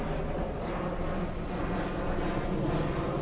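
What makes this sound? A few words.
engine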